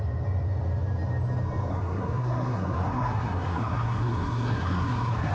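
Roller coaster train running on its track: a steady heavy rumble, with a higher whine rising about five seconds in.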